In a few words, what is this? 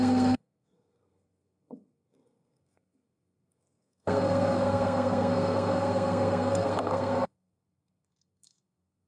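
hacksaw, lathe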